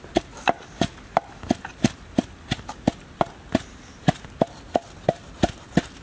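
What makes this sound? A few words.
mortar and pestle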